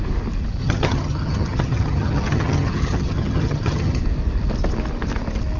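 Mountain bike rolling fast down a dirt singletrack: steady tyre noise and low wind rumble on the camera mic, with scattered light clicks and knocks from the bike over the ground. The bike itself runs very quietly.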